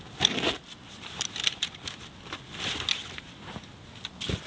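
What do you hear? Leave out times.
Crinkling nylon of an inflatable sleeping pad being folded and rolled to squeeze the air out.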